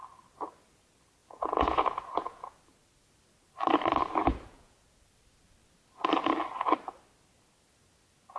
Mont-Saint-Guibert, Belgique - Famished slug eating
In the all-animals-eating collection, this recording is about a slug eating a spinach leave. I was wishing to do this on the same time of the snail recording, but this brat didn’t want to eat anything !! So, I put it in a pot during 24 hours, in a dry place, and I famished it. After this time of latency, strategy was to put it on a wet young spinach leave, as I know slug adore this kind of vegetables. I put two contact microphones below the leave, fixed on toothpicks. Slug immediately eat this banquet, making big holes in spinach.
The sound of a slug eating is clearly more flabby than a snail, but it remains quite interesting.
Mont-Saint-Guibert, Belgium, 1 June, 18:20